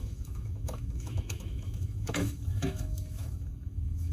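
Scattered light clicks and taps of hands handling a rubber hose end, its plastic fittings and a small oil squeeze bottle, over a steady low hum.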